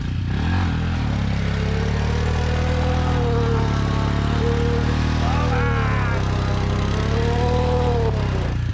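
Motorcycle engine running steadily. A wavering higher-pitched tone sits over it for most of the stretch and sweeps sharply upward once around the middle.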